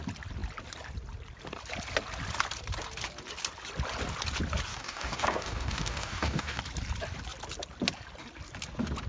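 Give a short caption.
Wind buffeting the microphone, with water sloshing and many scattered clicks and knocks from a mesh-covered metal fish trap being handled.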